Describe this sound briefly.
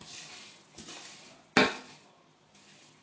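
A wooden spoon scraping out a metal pot of sugar-syrup-coated mixed nuts and knocking against it as the nuts slide out onto a metal tray. There are about five sharp knocks, irregularly spaced, with quieter scraping between them.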